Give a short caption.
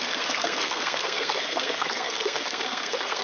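Shallow river water running steadily over stones, a continuous rushing hiss.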